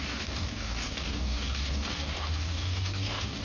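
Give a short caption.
Steady trickle of water falling into a koi pond.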